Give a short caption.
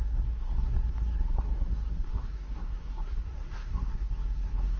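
Car cabin sound of a slow drive: a steady low engine and road rumble.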